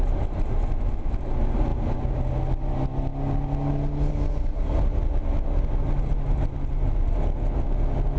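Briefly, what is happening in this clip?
Nissan 240SX S13's turbocharged SR20DET four-cylinder engine under way, heard from inside the cabin.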